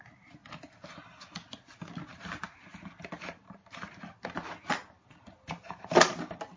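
Cardboard toy box being opened by hand: irregular rustling, crinkling and scraping of the flaps as the plastic gumball machine is slid out, with one louder scrape about five and a half seconds in.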